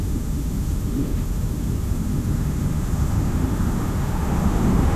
More sounds of birds, insects and cars, heard at the entrance to Grass Lake Sanctuary. The mixture here of natural and human-made vehicle sounds became a theme on this visit to GLS. The closeness of the everyday mechanical world highlights the need to preserve nature sanctuaries like GLS.
WLD, phonography, Grass Lake Sanctuary
Manchester, Michigan USA